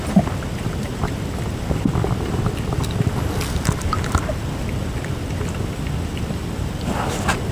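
Three-week-old kittens wrestling on carpet: faint scuffling with scattered soft clicks and thumps from their paws and bodies, a few sharper clicks around the middle and a brief scuff near the end.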